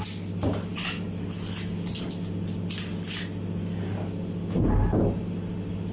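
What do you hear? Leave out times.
Glass jars being handled and set down on a table.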